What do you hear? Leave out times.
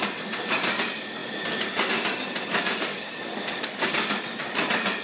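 Empty CSX boxcars of a freight train rolling past at close range.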